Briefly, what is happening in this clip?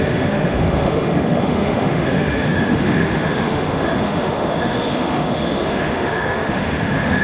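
Mitsubishi F-2 fighters taxiing past one after another, their single F110 turbofan engines running at taxi power: a steady jet rush with a high, even whine.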